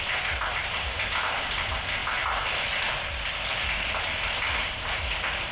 Tallinn, Kopli, manhole
manhole at slope near street
Tallinn, Estonia, 17 April